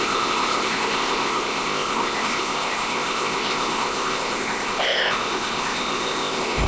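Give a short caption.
Blue quaker parrot (monk parakeet) giving three short, sharp calls that rise in pitch.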